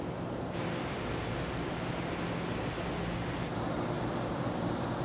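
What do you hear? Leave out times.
Steady rush of wind and water on a ferry's open deck, with the low, steady drone of the ship's engines underneath.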